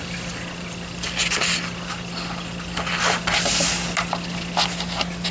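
Paper pages of a softcover colouring book being handled and turned by hand: a few soft rustles and light swishes of paper.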